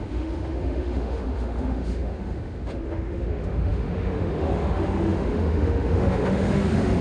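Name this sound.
wind noise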